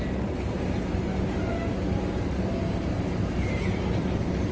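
SM42 diesel-electric shunting locomotive's engine running steadily as the locomotive rolls slowly up to the train.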